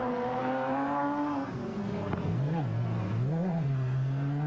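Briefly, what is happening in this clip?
Off-road race trucks' engines revving as a line of vehicles drives past one after another, the pitch climbing and falling again and again as they work through the gears.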